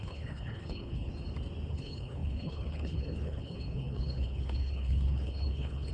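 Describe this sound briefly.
Night insect chorus.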